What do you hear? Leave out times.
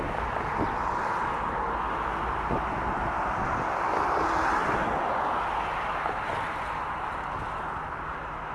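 Steady outdoor rail-yard noise: the distant running of Canadian Pacific diesel locomotives shunting, mixed with wind on the microphone.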